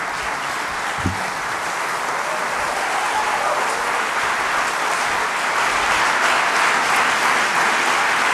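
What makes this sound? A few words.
audience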